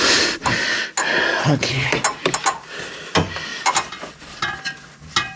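Scattered metal clicks and knocks with rubbing and rustling as a serpentine belt is worked onto the engine's pulleys, a long bar levering the belt tensioner back.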